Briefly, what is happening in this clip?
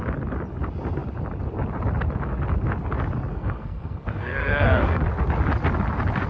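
Cat 259D compact track loader's diesel engine running and its tracks moving over dirt as it drives and turns, with wind on the microphone.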